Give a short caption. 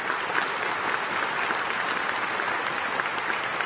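Audience applauding.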